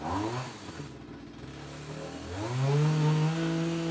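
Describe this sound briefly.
Stihl two-stroke line trimmer engine driving a converted hedge trimmer attachment on a test run.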